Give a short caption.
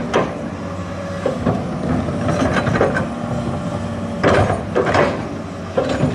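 Hydraulic excavator's diesel engine running steadily.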